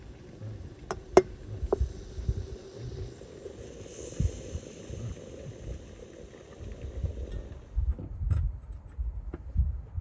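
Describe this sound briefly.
Metal lid and glass clinking.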